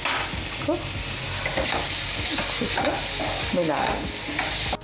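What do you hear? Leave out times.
A spatula stirs and scrapes grated cauliflower masala around a non-stick kadhai, with the filling sizzling steadily as it fries. Several scrape strokes carry a short squeak that falls in pitch.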